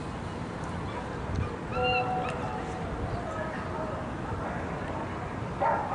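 Open-air background noise with a distant voice heard briefly about one and a half seconds in and more faintly a little later.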